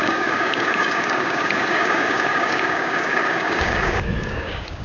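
Crumbed squid rings sizzling and crackling in hot oil in a frying pan. The sizzle cuts off about four seconds in, leaving low wind rumble on the microphone.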